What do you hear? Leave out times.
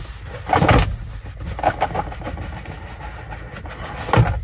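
Cardboard packaging being handled: an inner box sliding and rubbing out of its cardboard sleeve, with a few sharp knocks as the boxes are tapped and set down on the table.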